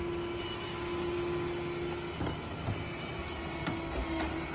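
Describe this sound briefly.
Mack rear-loader garbage truck running at a steady raised idle with a steady whine, while trash bags and a cart load thud into the rear hopper a few times.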